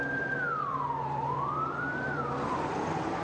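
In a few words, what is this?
bus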